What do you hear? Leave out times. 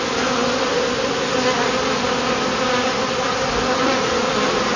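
Honeybees buzzing at a crowded hive entrance.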